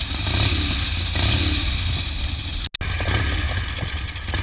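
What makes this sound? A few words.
motorcycle engine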